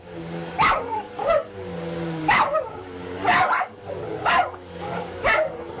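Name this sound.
dog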